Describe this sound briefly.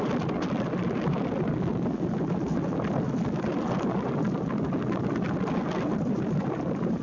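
Wind buffeting a Nikon camera's built-in microphone that has no foam windscreen: a loud, steady, low rushing noise with no letup.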